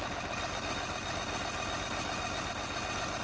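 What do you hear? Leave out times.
Inline-six outboard motor being cranked over, with its spark plugs grounded so it does not fire.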